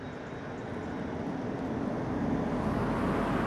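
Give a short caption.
Class 156 Sprinter diesel multiple unit running slowly along the station platform. Its diesel engine and the wheels on the rails grow steadily louder as it draws nearer.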